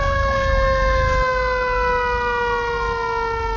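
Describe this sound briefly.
Two fire-engine sirens wailing together.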